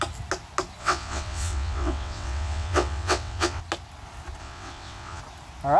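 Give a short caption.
Hammer driving a nail through a wooden cedar fence-picket birdhouse into a tree trunk. A few single taps come first.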